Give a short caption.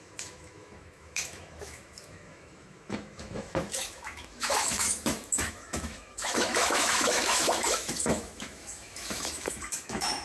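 Water splashing in a small inflatable paddling pool as a toddler slaps at it with his hands. Scattered sharp slaps come first.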